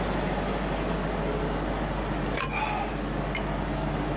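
Diesel truck engine idling steadily, with a sharp click about two and a half seconds in and a faint one a second later.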